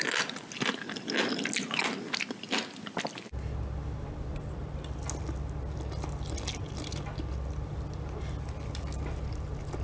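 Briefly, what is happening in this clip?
Close-miked eating of instant noodles: wet slurps, chewing and sharp mouth clicks and smacks.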